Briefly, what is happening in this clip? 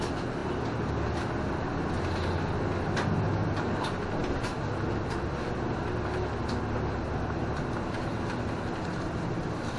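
City bus driving along, heard from inside the cab: a steady engine hum and road noise with the engine pitch shifting as it drives, and scattered short clicks and rattles.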